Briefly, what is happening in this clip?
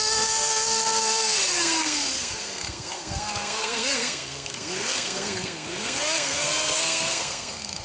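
Kyosho Blizzard 1/12 RC snow tractor's small two-stroke nitro engine revving as it drives.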